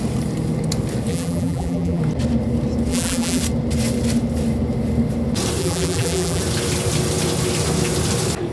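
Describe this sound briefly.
Tap water running steadily over a tray of cut raw chicken thighs, over a steady low hum.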